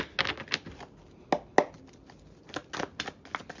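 A deck of tarot cards being shuffled by hand: a string of sharp card clicks and flicks, a few louder snaps in the first two seconds, then a quick run of lighter clicks near the end.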